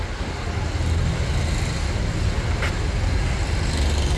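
Outdoor street ambience: a steady low rumble, with one short click about two and a half seconds in.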